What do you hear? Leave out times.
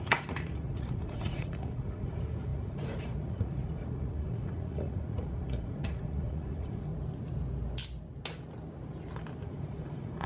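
Hands working open a package: scattered irregular clicks and crinkles of packaging being handled, over a steady low hum.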